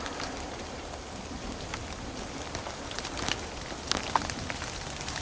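Light rain pattering and dripping on pine needles and dead leaves: a steady soft hiss with scattered small ticks of falling drops. A brief faint note sounds about three-quarters of the way through.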